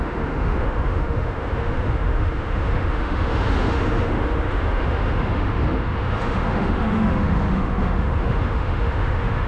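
Wind rushing over the microphone of a moving e-bike, with road and tyre noise and one steady faint whine underneath.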